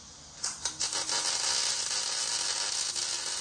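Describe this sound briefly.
MIG welder's arc crackling and hissing steadily.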